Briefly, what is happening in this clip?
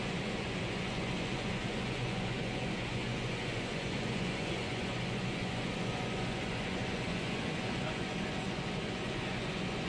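Helicopter in steady flight heard from inside its cabin: the engine and rotor drone without a break, with faint steady whining tones above the drone.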